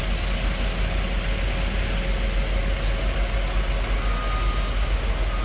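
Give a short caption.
Loud, steady low rumble of a heavy vehicle's engine running.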